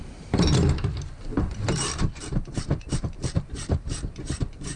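Ratchet wrench clicking quickly and evenly, about five clicks a second, as it turns the threaded rod of a coil spring compressor to squeeze a Miata rear coil spring, after a louder burst of noise about half a second in.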